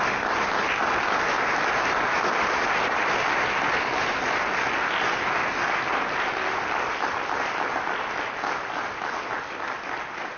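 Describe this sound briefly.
Audience applauding: a dense, even clapping that holds steady.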